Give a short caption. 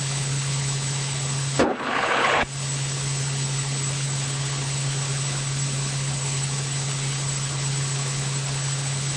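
Diamond DA40 light aircraft's engine and propeller running steadily at taxi power, an even drone heard inside the cockpit.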